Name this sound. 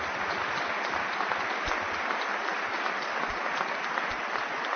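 applause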